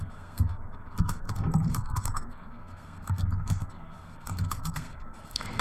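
Typing on a computer keyboard: an irregular run of keystrokes entering a short command.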